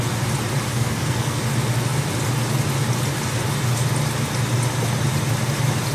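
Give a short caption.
Steady low hum with a hiss of moving water from running aquarium equipment.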